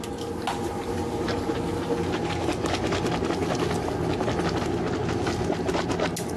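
A person gargling a mouthful of diluted Betadine mouth rinse, a steady rough gurgle, then spitting it into the sink near the end.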